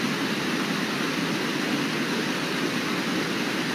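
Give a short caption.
Water pouring over Brooks Falls, a low, wide river waterfall: a steady, even rush of white water that does not change.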